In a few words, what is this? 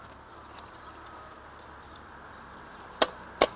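engine parts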